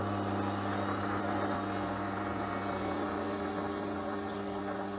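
Small metal lathe running steadily, spinning a gearbox shaft in its chuck: an even motor hum with a hiss over it.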